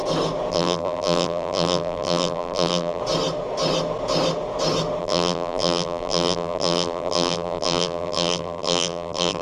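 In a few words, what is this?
lathe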